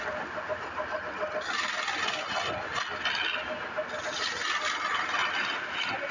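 Wood lathe spinning a wooden blank while a hand-held turning tool cuts into it: a rasping scrape that swells in several bursts as the tool is pressed in, over the steady running of the lathe.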